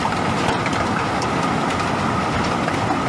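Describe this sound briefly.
Heavy rain mixed with hail: a steady downpour with many small ticks of hailstones striking.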